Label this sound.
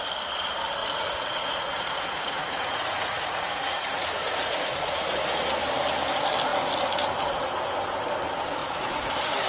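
model steam locomotive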